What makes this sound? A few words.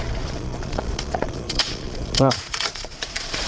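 tree branch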